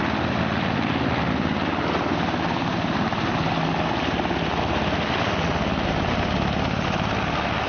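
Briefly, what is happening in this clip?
UH-60J Black Hawk rescue helicopter in flight.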